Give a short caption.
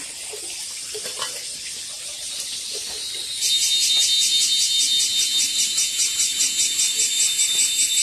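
Insects singing in a high, steady drone.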